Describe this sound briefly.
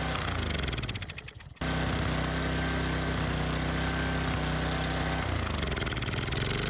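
Small single-cylinder pressure-washer engine on a lawnmower deck running fast while snow is fed into its intake.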